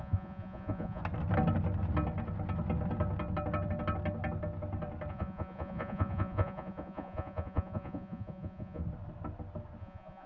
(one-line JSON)
{"title": "24 West Chiltern - Brookes Banner Flapping", "date": "2019-02-11 15:15:00", "description": "Waiting for students to return from a field recording exercise and finding the natural 'flapping' frequency of an advertising banner I'm sat next to in the cafe area. Mono contact mic recording (AKG C411) with SD MixPre6.", "latitude": "51.75", "longitude": "-1.22", "altitude": "98", "timezone": "GMT+1"}